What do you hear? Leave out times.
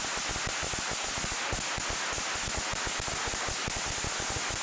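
A long string of about a thousand firecrackers going off, a rapid, unbroken crackle of small bangs packed too close together to count.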